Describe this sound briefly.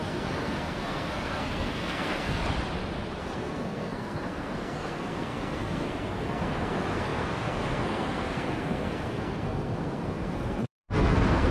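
Small waves washing up on a sandy shore, with wind buffeting the microphone.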